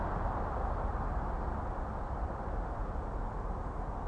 Saltwell Allotments, Gateshead, UK - Between Allotments and Saltwell Cemetery
Stood facing West and Team Valley. Distance sound of traffic from valley and A1. Cars, buses and lorries driving past behind on Saltwell Road. Recorded on Sony PCM-M10.